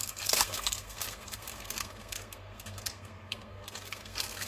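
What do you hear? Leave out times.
Rustling and crinkling of Lemona vitamin C powder sachet wrappers being handled, with a wrapper torn open and irregular small clicks and taps, over a steady low hum.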